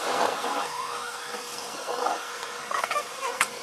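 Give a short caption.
Record Power CamVac dust extractor running, sucking wood shavings out of a bucket through a hose and a Mullet M5 mini cyclone.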